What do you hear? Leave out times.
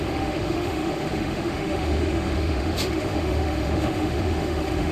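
A steady machine hum, like a running motor or fan, with three faint light ticks spread through it.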